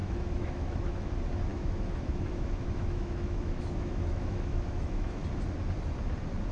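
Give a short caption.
Boeing 787 jet airliner taxiing with its engines at idle.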